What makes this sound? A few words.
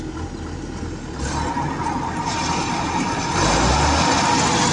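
combine harvester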